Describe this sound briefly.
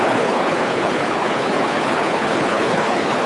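Surf breaking and washing up a sandy beach.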